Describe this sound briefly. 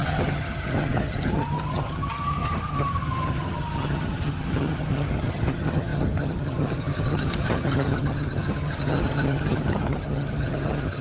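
A wailing siren.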